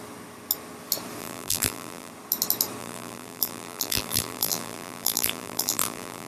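Clicks of a computer mouse and keyboard keys, in short irregular clusters.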